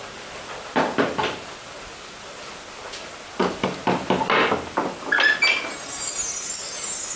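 Knocks on an old wooden plank door about half a second in, then the door's latch rattling and the door knocking and clattering as it is unbolted and pulled open, with a short creak near the end of it.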